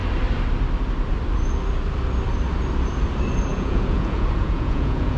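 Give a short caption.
Steady city street traffic on wet roads.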